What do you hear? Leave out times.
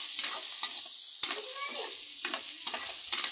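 Sliced onions sizzling in hot oil in a pan, with peanuts and green chillies, while a spatula stirs and scrapes them around: a steady frying hiss with irregular clicks and scrapes of the utensil against the pan.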